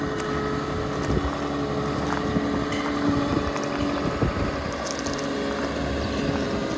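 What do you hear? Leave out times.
Komatsu WA270 wheel loader's diesel engine running steadily with a constant hum as the loader drives slowly across gravel, with wind buffeting the microphone.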